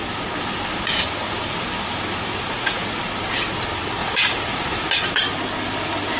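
A steel serving spoon scraping and clinking against stainless-steel plates and a serving dish as food is spooned out: several short clinks, the sharpest two close together about five seconds in, over a steady background hiss.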